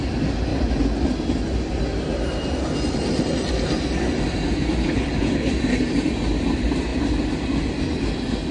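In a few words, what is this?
freight train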